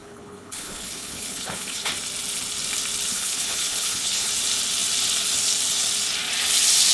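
Butter melting and sizzling in a preheated cast-iron skillet. The sizzle starts suddenly about half a second in and grows steadily louder, and near the end a spatula pushes the butter around the pan.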